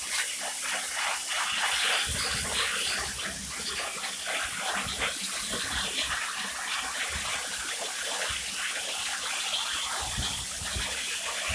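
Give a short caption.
Pressure washer jet hissing and spattering against woven olive-press mats (capachos), stripping the dirt out of them.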